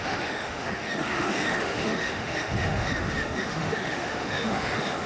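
A dense chorus of many short, high honking animal calls overlapping one another without pause, over the splashing of water.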